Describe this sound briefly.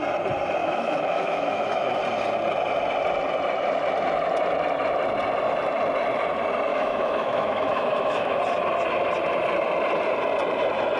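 F-scale model steam locomotive running slowly on its track with a train of log cars: a steady rolling rumble and whir of wheels and drive mechanism.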